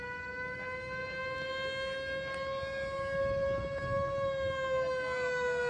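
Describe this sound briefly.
Siren on a vintage emergency vehicle wailing.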